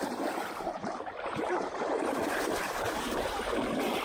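Legs wading through shallow river water, splashing and sloshing with each step, louder from about two seconds in.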